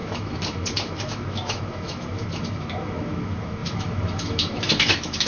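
Scissors snipping through duct tape: a run of short, crisp cuts that comes thicker and louder near the end.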